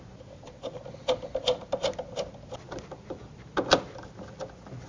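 Hand screwdriver driving a screw into a printer's frame: a run of light, irregular clicks and ticks, with a sharper click about four seconds in.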